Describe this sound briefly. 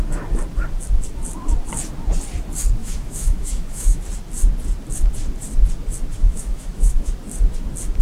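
Fingertips rubbing over hair and scalp in a self-massage of the base of the skull.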